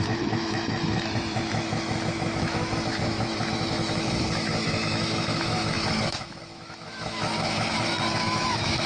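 Small engine of a portable fire pump running steadily, dropping away for about a second about two-thirds of the way in.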